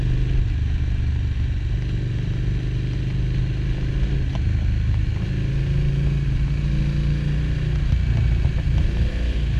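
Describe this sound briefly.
Motorcycle engine and wind rush heard from onboard while riding.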